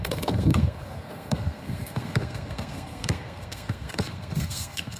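Basketball being dribbled on an outdoor hard court, bouncing about once a second with sharp slaps.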